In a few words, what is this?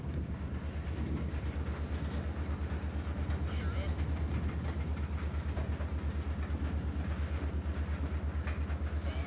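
freight train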